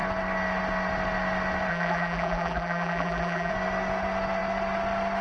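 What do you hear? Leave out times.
Sport motorcycle engine running hard at track speed.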